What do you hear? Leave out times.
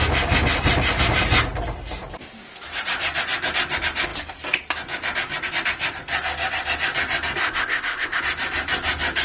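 Sandpaper rubbed back and forth by hand over a wooden cleaver handle in quick, even strokes, in runs broken by short pauses.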